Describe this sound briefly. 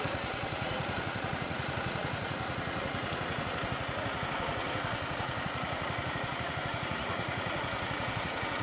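A small engine running steadily at an even speed, a fast regular putter with a steady hum over it.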